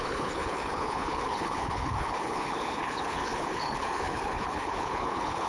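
Shallow river water running steadily over stones and pebbles, a continuous even rushing.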